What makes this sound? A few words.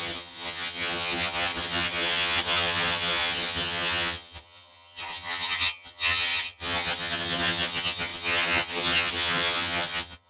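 sander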